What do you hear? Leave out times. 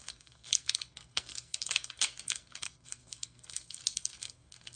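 Foil wrapper of a Pokémon Sword and Shield booster pack crinkling and tearing as it is opened.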